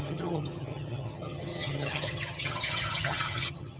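Milk being poured into a metal cooking pot, a splashing pour that starts about one and a half seconds in and stops just before the end.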